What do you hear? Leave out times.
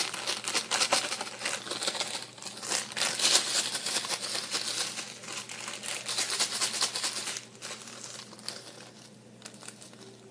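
Clear plastic zip-top bag crinkling as it is handled and shaken with a dry mix inside, in uneven bursts.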